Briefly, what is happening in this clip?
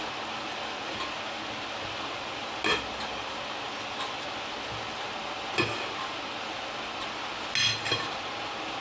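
The crisp, sesame-topped crust of a baked spinach börek crackling as it is cut and pulled apart, with a metal cake server scraping and tapping against the glass baking dish. A quick run of crackles comes first.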